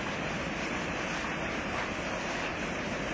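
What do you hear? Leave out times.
Diesel freight train.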